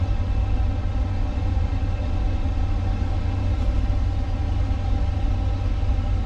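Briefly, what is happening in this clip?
Steady flight-deck background noise of an Airbus A350: a constant low rumble with a steady machine hum, as from the cockpit's ventilation and equipment cooling.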